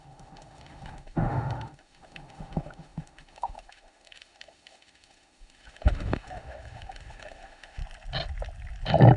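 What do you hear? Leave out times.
Muffled underwater noise picked up by a camera in its waterproof housing while swimming over a reef.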